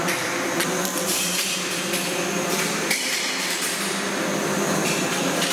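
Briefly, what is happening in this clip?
Small quadcopter drone hovering, its propellers giving a steady buzzing hum.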